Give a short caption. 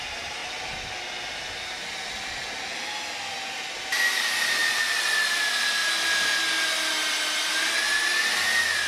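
Corded electric polisher running with a steady motor whine while buffing hazed paint on a steel cabinet.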